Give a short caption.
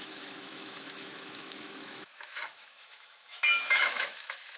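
Oat batter sizzling in hot olive oil in a non-stick frying pan.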